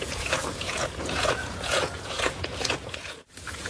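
A goat chewing raw carrot, a run of irregular crisp crunches.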